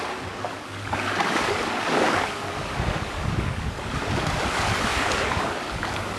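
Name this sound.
ocean waves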